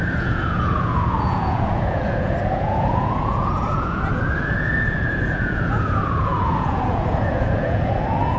Athens - Ambulance passing through Omonia square